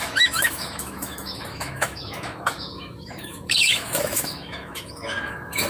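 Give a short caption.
A cockatiel bathing in a plastic water dish: faint splashing and wing fluttering.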